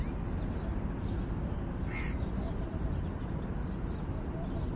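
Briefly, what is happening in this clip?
Short harsh bird calls, often two or three close together, scattered through the stretch over a steady low rumble.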